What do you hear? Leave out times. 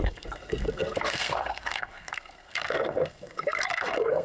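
Water noise from a camera mounted on a speargun, underwater.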